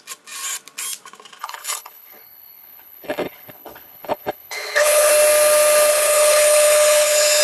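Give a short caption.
Cordless drill-driver driving screws into a plywood box in many short trigger bursts.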